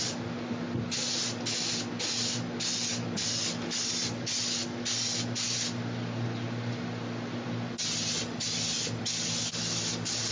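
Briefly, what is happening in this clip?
Gravity-feed air spray gun laying down two-part epoxy primer.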